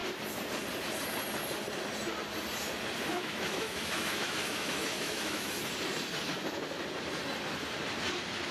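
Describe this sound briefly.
Freight train of covered hopper cars rolling past at speed, a steady rumble of steel wheels on rail with repeated clickety-clack from the wheels crossing rail joints.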